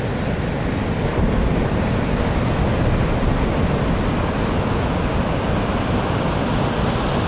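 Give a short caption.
Rough sea surf breaking against a concrete sea wall in a steady, dense wash of noise, with wind buffeting the microphone.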